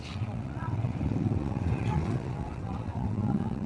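Small motorcycle engine of a motorcycle-sidecar tricycle running close by, getting a little louder about a second in, with people's voices in the background.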